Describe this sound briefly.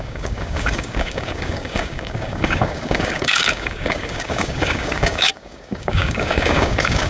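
Mountain bike riding fast down a rocky, rooty dirt trail: tyres rolling over dirt and rock while the bike rattles and clatters, with sharp knocks from hits.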